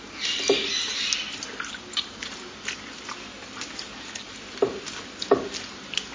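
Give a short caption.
Hands kneading and pressing soft farm butter in an earthenware dish, rubbing thyme water and salt into it: wet squelching with about seven irregular louder squishes and slaps.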